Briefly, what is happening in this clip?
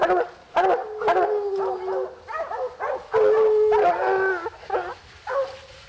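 A pack of bear hounds baying in chorus, long drawn-out howls overlapping with short choppy barks, continuous and loud. It is the sound of hounds holding a black bear at bay on the ground.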